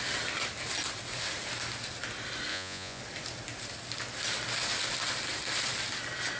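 Soft irregular rustling and handling noises as a person moves about and settles with a vase of artificial flowers, over a faint steady low hum.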